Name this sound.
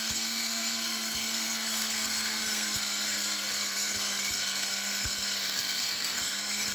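die grinder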